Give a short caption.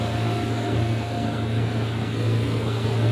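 Mercury outboard motor pushing a rigid inflatable boat at speed.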